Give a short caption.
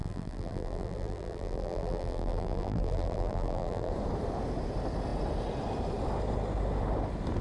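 Wind rushing over the microphone during a ride, mixed with road and traffic noise.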